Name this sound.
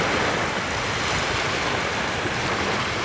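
waves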